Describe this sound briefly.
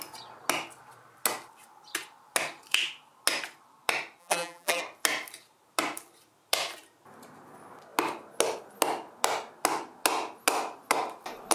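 Hatchet chopping into a short upright log on a wooden chopping block, roughing out a wooden bowl blank.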